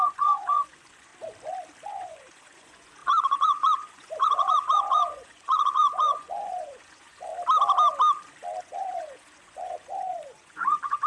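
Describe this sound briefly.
Zebra dove (local perkutut) singing: repeated phrases of quick, clipped high coos running into lower, falling coo notes, with short pauses between phrases.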